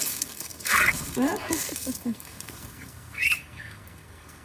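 Pet myna (Philippine "Martinez" bird) giving several harsh, squawking calls: a sharp call about a second in, a short run of calls just after, and another sharp call near the middle. A rustle comes at the very start.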